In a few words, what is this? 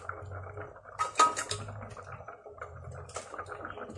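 spoon in pot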